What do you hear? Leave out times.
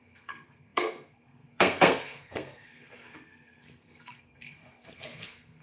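Dishes and utensils clattering and knocking at a kitchen sink during washing up: a few short bursts.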